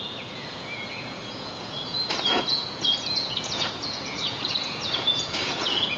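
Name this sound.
bird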